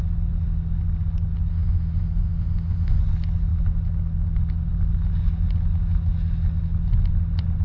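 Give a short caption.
Car cruising at steady speed on a highway, heard from inside the cabin: a steady low drone of engine and tyre rumble, with occasional small clicks and rattles.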